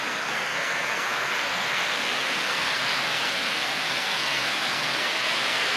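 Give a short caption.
Water rushing over a small stone weir and sluice into a pond.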